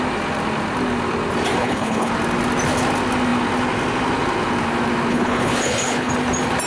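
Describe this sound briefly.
Scania N230UD East Lancs Olympus double-decker bus under way, heard from inside the lower deck.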